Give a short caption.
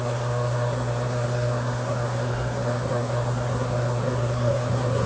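Steady background hum: a low drone with a fainter, higher tone above it, unchanging throughout.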